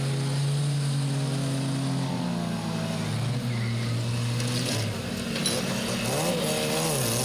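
Stock car engine running loud at steady revs, then easing off and revving down and up again in the last couple of seconds.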